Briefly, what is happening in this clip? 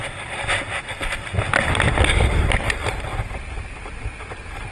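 Footsteps and gear handling from a person walking with a body-worn camera, with irregular clicks and knocks over a steady background noise.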